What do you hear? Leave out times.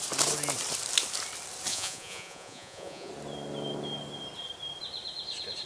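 Rustling in leaf litter and small clicks as a tape measure is handled over a dead wild turkey.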